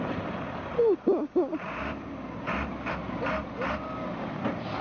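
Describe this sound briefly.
Medium-duty box truck's diesel engine running as the truck drives slowly on packed snow.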